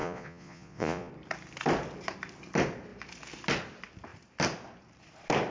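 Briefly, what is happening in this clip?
Sledgehammer blows on an old concrete block wall.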